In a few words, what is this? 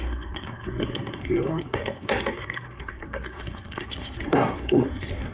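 glassware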